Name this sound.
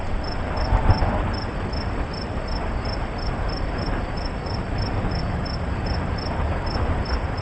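insect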